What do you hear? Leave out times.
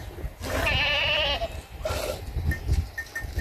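Goats bleating.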